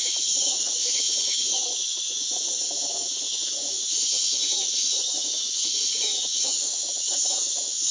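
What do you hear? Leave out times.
Handheld electric angle grinder grinding a small stainless steel piece.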